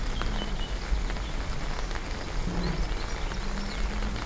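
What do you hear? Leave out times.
Small songbirds chirping and singing in spring woodland, many short high notes through most of the stretch, over a steady low rumble.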